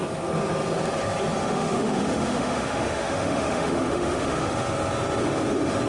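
Steady background noise with a faint even hum and no distinct events.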